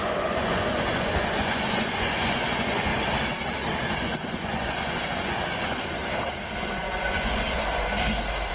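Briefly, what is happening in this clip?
Electric-locomotive-hauled passenger train approaching and passing at speed.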